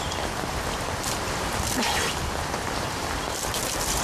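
Steady rain falling on leaves and ground, with water splashing from a plastic bottle poured over a face and scattered drips. One brief louder sound about two seconds in.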